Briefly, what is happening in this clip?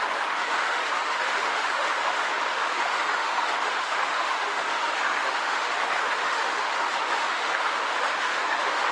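Small mountain stream rushing and splashing over rocks, a steady, unbroken sound of water.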